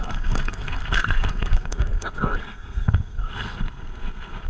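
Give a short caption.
Mountain bike clattering down a rocky trail: a dense run of knocks and rattles as the tyres and frame hit loose stones, over a low rumble.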